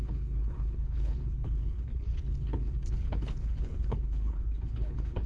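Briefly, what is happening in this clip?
Off-road 4x4's engine running steadily at low revs while the vehicle drives over rough grass, heard from inside the cab, with scattered irregular knocks and rattles.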